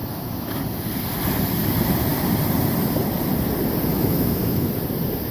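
Small ocean waves breaking and washing up a sandy beach, mixed with wind buffeting the microphone. The rushing grows louder about one and a half seconds in and eases again near the end.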